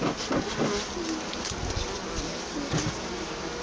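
Honeybee colony buzzing in an open hive, a steady low hum, with a few light clicks from handling.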